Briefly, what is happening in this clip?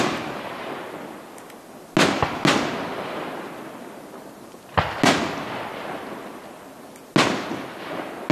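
Fireworks display.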